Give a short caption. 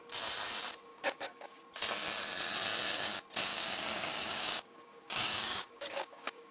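Wire-feed welder's arc crackling on steel plate in a string of welds.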